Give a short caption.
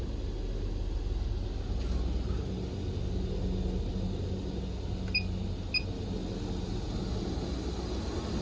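MaxxAir roof vent fan running with a steady low hum.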